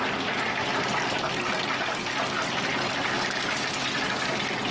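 Battered cod deep-frying in a pot of hot oil: a steady sizzle with dense crackling.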